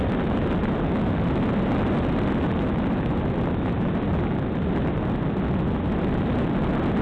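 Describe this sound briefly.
Loud, steady wind rush over the microphone of a small camera riding on a radio-controlled glider in flight.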